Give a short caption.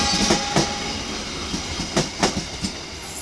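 Steel wheels of passenger train coaches clattering over rail joints and points as the last cars pass, the clicks thinning out and the sound fading steadily as the train moves away.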